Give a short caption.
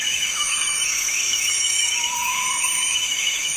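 Tropical forest soundscape.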